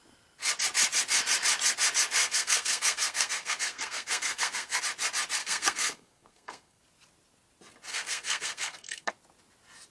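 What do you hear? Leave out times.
Hand sanding of a filler-putty wing fillet on a balsa model airplane.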